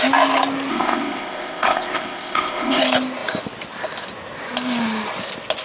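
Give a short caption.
A steel spoon scraping and clinking against a metal wok as curry is scooped out and served, with two sharp clinks.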